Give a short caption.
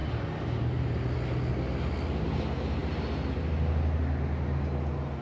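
Airbus A320neo airliner passing low overhead on landing approach, gear down.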